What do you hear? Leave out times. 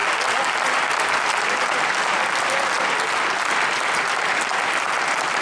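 Applause from a large group of parliamentarians: dense, steady clapping from many hands.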